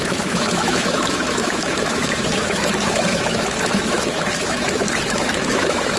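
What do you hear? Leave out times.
Steady running water, like a stream trickling, as one even unbroken noise.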